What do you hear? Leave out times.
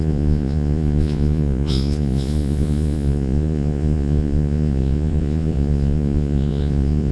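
Steady low roar of an Airbus A320's jet engines and rushing airflow, heard inside the passenger cabin as the airliner climbs out after takeoff.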